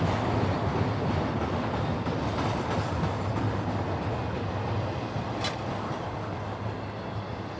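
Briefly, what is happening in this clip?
Freight train's double-stack container and trailer cars rolling past close by: a steady rumble of steel wheels on rail.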